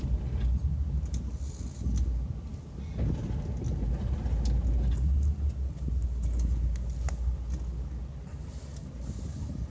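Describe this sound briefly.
Motorboat engine running at low speed, a steady low rumble, with a few light knocks on board.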